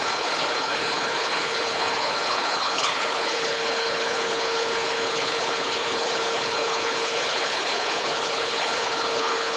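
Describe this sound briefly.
Canister vacuum cleaner running steadily: a constant loud rushing hiss with a steady hum.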